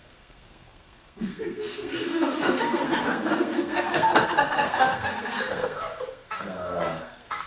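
Audience laughter, starting suddenly about a second in and carrying on.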